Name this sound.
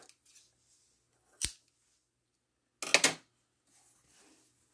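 sewing machine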